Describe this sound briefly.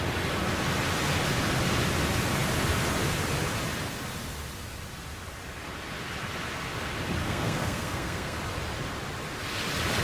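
Ocean surf on a sandy beach: waves breaking and washing back, the sound rising and falling in long, slow swells.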